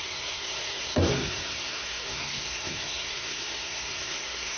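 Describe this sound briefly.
Parboiled cauliflower, zucchini and green beans sizzling steadily in hot olive oil in a stainless steel pot.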